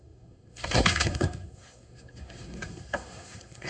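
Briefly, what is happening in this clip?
Scuffling and knocks on a wooden tabletop as a Sudan plated lizard scrambles and is grabbed by hand.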